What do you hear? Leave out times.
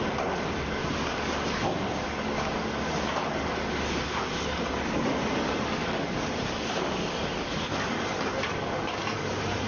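Oyster-sorting conveyor machinery running with a dense clatter of oyster shells.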